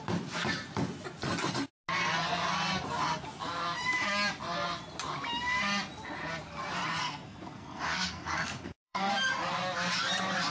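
A few sharp splashes and knocks near the start as fish is washed by hand in a steel bowl of water, then waterfowl honking over and over in the background.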